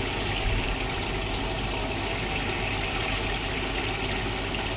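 Chicken pieces with whole spices sizzling and bubbling in oil and their own juices in a large aluminium pot: a steady frying hiss.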